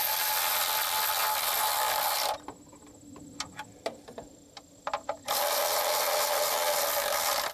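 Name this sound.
cordless ratchet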